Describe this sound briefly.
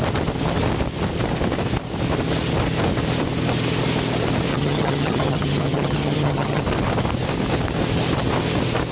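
Towing motorboat's engine droning steadily at speed, mixed with wind buffeting the microphone and the rush of the wake and spray.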